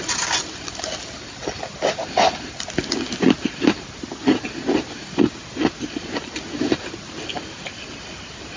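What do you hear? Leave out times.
Powdery ice chunks being bitten and chewed.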